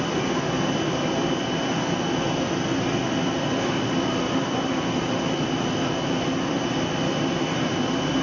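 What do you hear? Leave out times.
Mazak Integrex-200IV ST CNC turning center running under power: a steady mechanical hum with a constant high-pitched whine, with no change throughout.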